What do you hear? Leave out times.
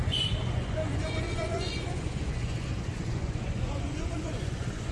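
Road traffic with vehicle horns beeping.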